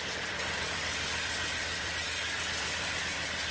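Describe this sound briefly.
Norfolk Southern AC44C6M diesel-electric locomotives passing close by.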